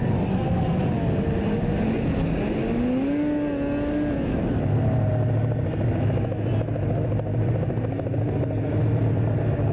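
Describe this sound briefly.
Racing snowmobile's two-stroke engine heard on board, loud, its pitch rising and falling again and again as the throttle is worked through the course, over a constant rush of noise.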